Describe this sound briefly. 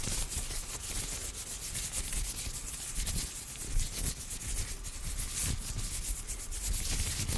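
Hands in thin clear plastic gloves rubbing and rustling close to the microphone, in uneven swells with a couple of brief pauses.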